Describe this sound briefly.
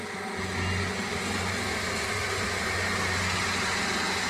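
Japanese combine harvester running steadily while cutting rice: an even engine drone under a broad mechanical rush.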